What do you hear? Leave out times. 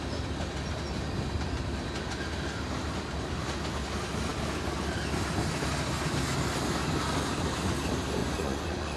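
Freight train of tank cars and covered hoppers rolling past close by: a steady noise of steel wheels running on the rail, clicking over the joints.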